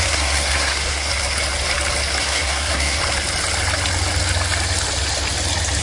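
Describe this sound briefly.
Steady rush of water pouring down a manmade waterfall into a pond, with a deep rumble underneath.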